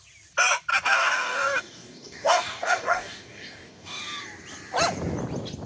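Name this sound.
rooster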